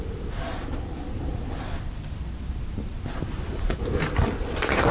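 Tarot cards being gathered up off a cloth-covered table by hand: soft slides and rustles, then a few sharp clicks of cards knocking together near the end.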